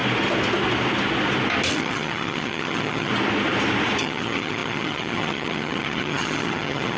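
Circuit boards and the thin sheet-metal chassis of an opened LCD monitor being handled: a sharp click about two seconds in and a few fainter clicks, over a steady hiss with a low hum.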